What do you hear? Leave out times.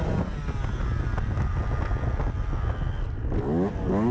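Yamaha YZ125's two-stroke single-cylinder engine under way, revving up and falling back again and again.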